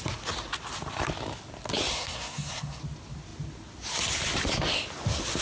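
A picture book being handled close to the microphone: soft paper rustles and light knocks as it is raised, held open and lowered, with the loudest knock about four and a half seconds in.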